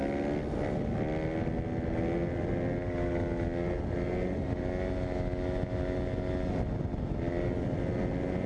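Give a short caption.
Suzuki RM-Z250 dirt bike's single-cylinder four-stroke engine running hard at high revs through a wheelie.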